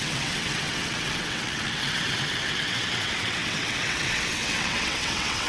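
Steady rain hiss over a wet city street, with a vehicle passing on the wet road: the tyre hiss swells in the middle and eases off near the end.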